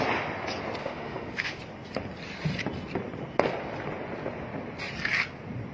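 A lit firework fuse burning on a rooftop pole: short hisses and about four scattered sharp cracks over several seconds.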